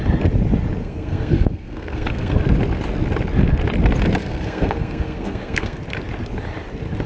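Wind buffeting the microphone as a mountain bike rides fast along a dirt singletrack, with tyre rumble and short rattling clicks as the bike runs over bumps.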